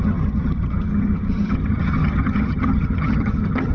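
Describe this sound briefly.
Steady wind rushing over a GoPro's microphone as a bicycle descends fast on a paved mountain road. The sound is muffled and rumbling, with little high-end.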